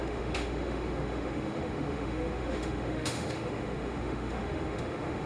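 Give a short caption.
Restaurant kitchen background: a steady low hum of kitchen equipment.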